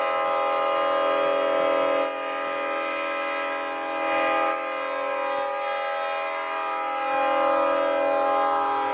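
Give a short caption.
A five-chime air horn on an EMD SD40-2 freight locomotive sounding a chord in two long blasts.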